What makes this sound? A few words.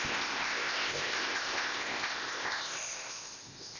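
audience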